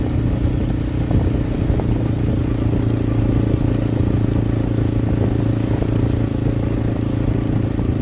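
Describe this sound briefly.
Motorcycle engine running steadily while riding along, heard from on the bike.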